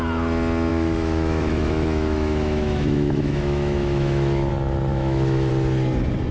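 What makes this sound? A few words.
motorcycle engine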